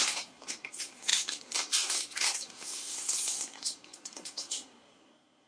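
Crinkling and rustling of thin plastic protective film on a new smartphone as it is handled and turned in the hands, in quick irregular crackles that stop about five seconds in.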